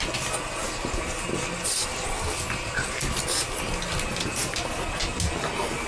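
Soft rustling with scattered light clicks and scratches as French bulldog puppies shuffle about on a blanket, with one short, louder hissing rustle about two seconds in.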